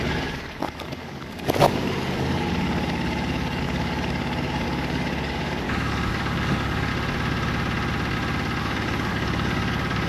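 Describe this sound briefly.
Truck engine running steadily.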